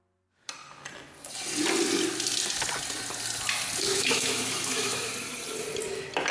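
Water running from a tap into a washbasin and splashing off cupped hands as a face is washed. It starts about half a second in.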